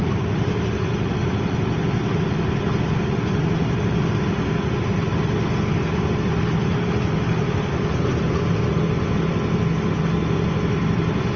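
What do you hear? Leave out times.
Diesel engine of a 12-wheel truck running steadily under way, with road noise.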